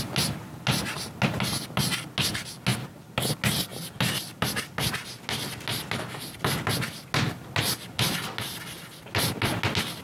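Chalk writing on a blackboard: a faint, irregular run of short taps and scratches as letters are chalked up, coming thicker near the end.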